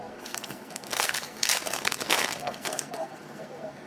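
Wrapper of a trading-card pack crinkling and tearing as it is opened by hand, in two short bursts about a second in and again around the middle.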